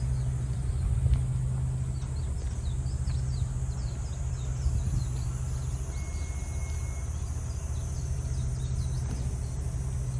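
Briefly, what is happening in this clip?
An engine running at a steady idle, a low even hum, with small birds chirping over it.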